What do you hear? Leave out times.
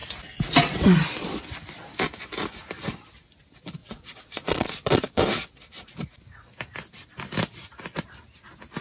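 A blade cutting a notch into wood: an irregular series of sharp strokes and scrapes.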